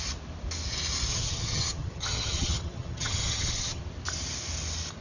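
Aerosol cooking-oil spray hissing in about five short sprays, each up to a second long with brief pauses between, as it coats the cups of a muffin tin one after another.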